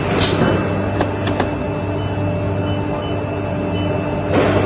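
LPG-5 spray dryer running with its fan and atomizer on: a steady machine hum with a few held tones, a few sharp clicks about a second in, and a louder rush of noise near the end.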